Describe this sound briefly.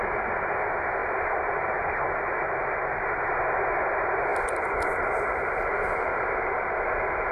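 Yaesu FT-450D HF transceiver hissing with shortwave band noise in single-sideband mode, the static squeezed into a narrow telephone-like band. Propagation is very poor and no clear station stands out.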